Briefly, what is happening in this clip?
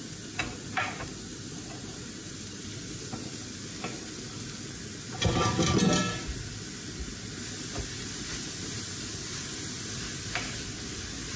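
Zucchini noodles sizzling in olive oil in a pot on the stove while they are stirred with a wooden spoon.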